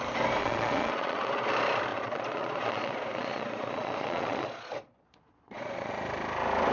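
Cordless drill driving screws through a fence bracket. It runs for about five seconds, getting louder for a moment about half a second in, stops briefly, then starts again.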